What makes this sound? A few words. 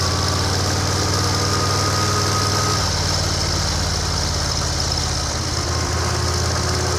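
motorcycle engine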